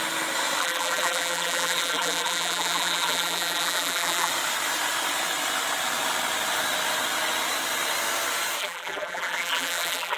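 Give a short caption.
Husqvarna 420 EL 2000 W electric chainsaw running steadily under load as its chain cuts through a log, a continuous motor whine with the chain noise.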